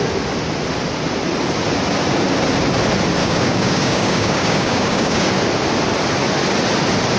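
Ocean waves washing into a coastal cave: a steady rushing noise that swells slightly midway.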